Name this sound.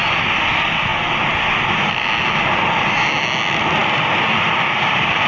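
wind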